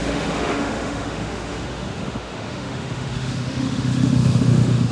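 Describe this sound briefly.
Road traffic crossing a steel truss bridge: motorcycles, cars and trucks passing.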